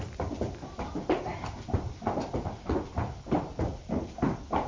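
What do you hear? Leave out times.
Several horses walking, their shod hooves clip-clopping in a steady run of knocks.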